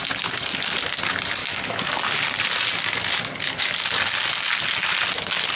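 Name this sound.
plastic bag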